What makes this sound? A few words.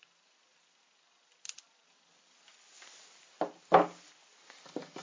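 magnet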